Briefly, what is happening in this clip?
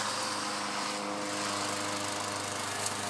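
Gasoline walk-behind rotary lawn mower engine running steadily while cutting grass.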